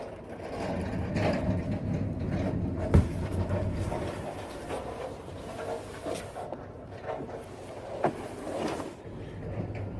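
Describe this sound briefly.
Large cardboard boxes being shoved and slid into a pickup truck's ribbed bed: cardboard scraping on the bed with scattered sharp knocks and thuds as the boxes bump in.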